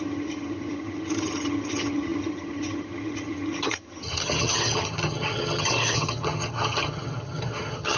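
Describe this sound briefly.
Sparse small-tool handling sounds on a plastic model kit.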